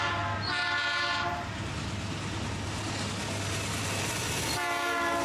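A freight train's diesel locomotive sounds its air horn in two blasts. The first carries on from before and cuts off about a second in; the second starts about four and a half seconds in as the lead units pass. Between the blasts the locomotives' engines rumble steadily and the wheels run on the rails.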